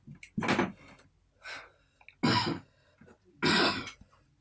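A man coughing and clearing his throat: three short, separate coughs, the last one the loudest.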